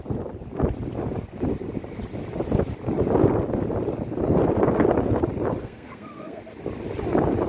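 Sea wind buffeting the microphone, with the wash of surf behind it; the gusts swell a few seconds in and drop back near the end.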